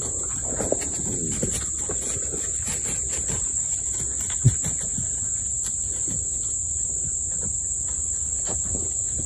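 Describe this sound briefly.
Steady high-pitched drone of insects in summer woods, with scattered rustles and small snaps in dry leaf litter.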